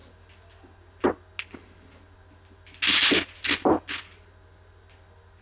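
Mini tabletop pool table: a sharp click of the cue striking a ball, followed by two lighter ball clicks. About two seconds later the balls clatter together for half a second, then a few more clicks as they are gathered by hand on the felt.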